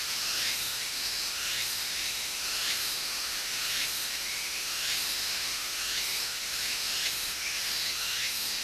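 Steady high-pitched hiss of insects singing in the grass and rice fields, with a short chirp repeating about once a second over it.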